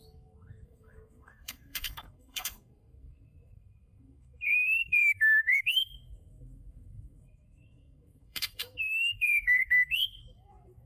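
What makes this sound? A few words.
bird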